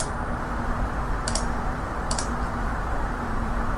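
Three short clusters of faint clicks in the first two and a half seconds, over a low steady hum of background noise.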